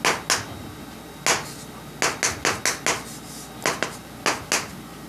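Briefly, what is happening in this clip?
Chalk striking and dragging on a chalkboard as Chinese characters are written stroke by stroke: about a dozen short, sharp clicks at an uneven pace.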